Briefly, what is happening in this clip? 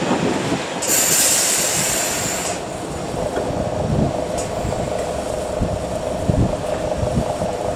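A train running past, its wheels clicking over rail joints under a steady hum.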